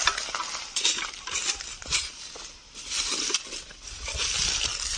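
Footsteps and a digging tool crunching and rustling through dry leaves, twigs and loose soil: irregular crackles and scrapes with dull low thumps.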